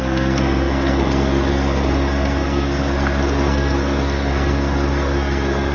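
John Deere 1025R compact tractor's three-cylinder diesel engine running at a steady speed, pulling a one-row corn planter unit through tilled soil.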